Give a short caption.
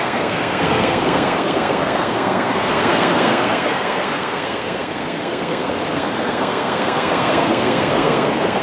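Ocean surf breaking on a beach.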